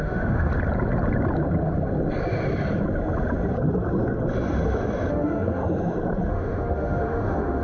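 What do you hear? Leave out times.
Underwater recording on a diver's camera.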